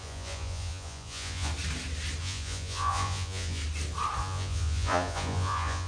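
Rottweiler puppy giving three or four short whines, starting about two and a half seconds in, while hands rub shampoo lather through its wet coat. A steady low hum runs underneath.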